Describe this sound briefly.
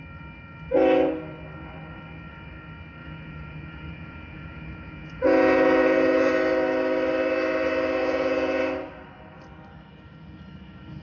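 Diesel locomotive's multi-chime air horn sounding for a grade crossing as the train approaches: a long blast, a short toot.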